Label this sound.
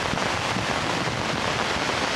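rain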